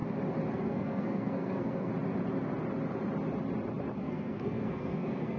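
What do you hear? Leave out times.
Steady drone of a cargo ship under way, heard from the open deck: a hum with a few held tones from its engine and machinery over an even rushing noise.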